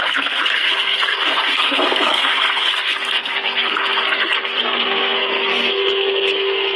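Crane Plumbing Galaxy toilet finishing its flush: water swirling and gurgling down the bowl, then the toilet refilling with a steady rush of water and a humming tone that grows clearer about four and a half seconds in.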